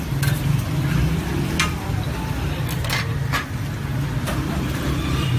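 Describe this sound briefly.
Busy street-food stall ambience: a steady low rumble with scattered short clicks and clatters.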